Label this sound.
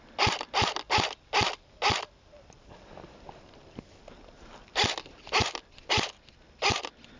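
airsoft gun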